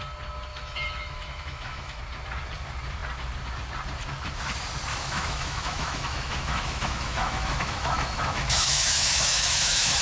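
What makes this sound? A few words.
steam train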